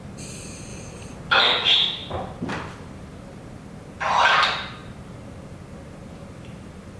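Unexplained noises from behind the camera in a dark, empty room, heard through the video's sound track: a loud noisy sound about one and a half seconds in, two short fainter ones just after, and another loud one about four and a half seconds in.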